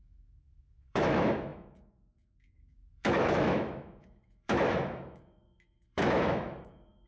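HK G36 5.56 mm rifle fired four single shots on semi-automatic, spaced about one and a half to two seconds apart. Each sharp report is followed by about a second of echo from the indoor range.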